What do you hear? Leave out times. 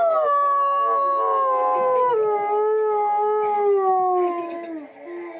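A pack of wolves howling in chorus from a recording, several overlapping howls at different pitches.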